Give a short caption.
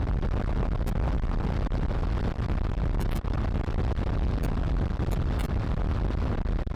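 Honda CBR125R's single-cylinder engine under way, heavily covered by wind noise on the camera microphone at road speed.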